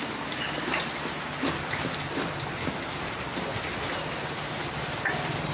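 A metal spatula stirring and scraping thick red chili spice paste as it fries in a large wok. There is a steady soft sizzle with irregular small pops and wet clicks from the paste.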